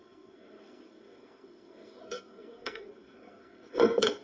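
Kitchen dishes and utensils clinking: two light clinks, then three sharp knocks in quick succession near the end.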